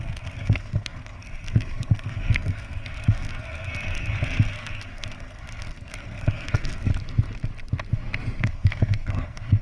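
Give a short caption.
Snowboard riding through deep powder snow.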